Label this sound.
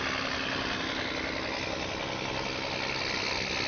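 tractor engine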